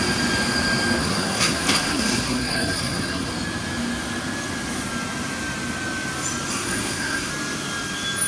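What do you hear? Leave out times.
London Underground Northern line 1995 Stock train running into the platform and slowing.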